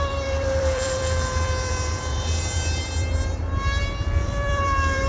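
Electric motor and propeller of a small RC flying wing whining in flight overhead: a steady buzzing tone with several overtones that sags slightly in pitch, thins out in the middle and strengthens again from about three and a half seconds in. Wind rumbles on the microphone underneath.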